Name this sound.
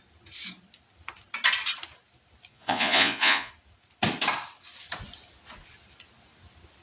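wood fire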